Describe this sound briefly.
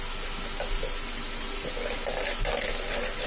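A metal wire whisk clinking and scraping against bowls while pancake batter is mixed.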